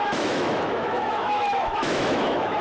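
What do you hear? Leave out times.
A street crowd shouting and calling out, with sharp bangs of gunfire going off about half a dozen times, spread through the clip.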